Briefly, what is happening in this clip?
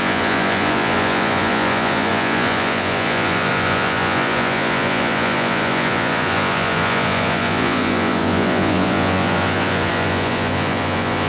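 John Deere 6090HF485 9.0 L inline-six diesel engine of a Stateline 270 kW standby generator set, running steadily at its constant generator speed.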